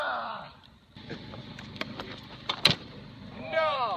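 Laughter, then a few sharp clicks and knocks of a stunt scooter's wheels and deck on asphalt, the loudest a little under three seconds in, and a voice again near the end.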